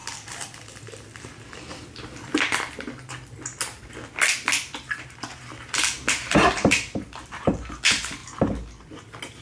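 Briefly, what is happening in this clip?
Close-miked eating of a sauce-covered seafood boil: wet chewing, with irregular clicks and taps of food and fingers against glass bowls.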